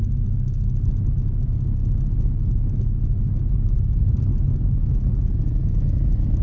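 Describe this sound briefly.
Honda ADV160 scooter on the move: its single-cylinder engine running steadily under a continuous low rumble.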